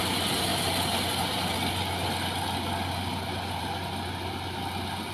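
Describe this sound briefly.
Kubota PRO588 combine harvester running while it cuts and threshes rice, a steady mechanical drone of its diesel engine and threshing machinery.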